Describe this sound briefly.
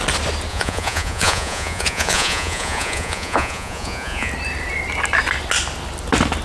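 Scattered sharp cracks and clicks of wood, a dozen or so at irregular intervals.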